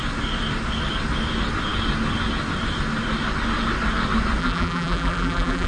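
Large wind turbine spinning fast in strong wind: a steady rushing noise with a low rumble, a low hum, and a faint high note pulsing about twice a second.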